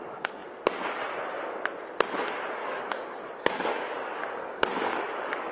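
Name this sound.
fireworks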